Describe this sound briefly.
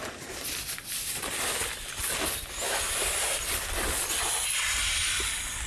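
Inflatable sleeping pad being filled from a nylon pump sack.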